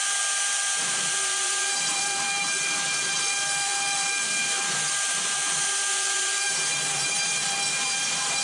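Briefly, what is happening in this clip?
CNC router spindle running with a 90-degree V-bit: a steady high whine over a loud hiss, with a lower rumble that comes and goes.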